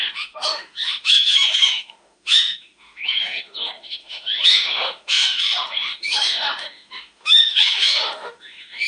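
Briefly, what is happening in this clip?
Lutino Indian ringneck parakeet calling and chattering without pause, a run of short, raspy calls in quick succession with brief gaps between them.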